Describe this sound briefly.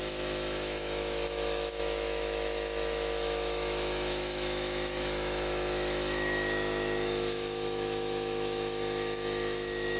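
Compressed-air paint spraying: a gravity-feed spray gun hissing steadily over the even, humming run of the air compressor that drives it.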